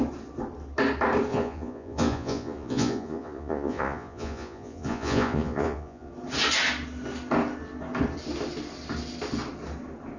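A metal tubular door latch being pulled and worked in a wooden door: a string of short metallic clicks, scrapes and knocks, the loudest about six and a half seconds in.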